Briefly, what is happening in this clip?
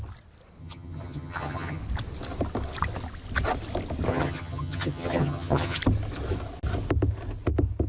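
Kayak paddling on a lake: water sloshing and dripping from paddle strokes against the hull, with frequent small splashes.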